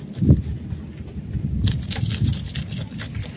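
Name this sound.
fish scaling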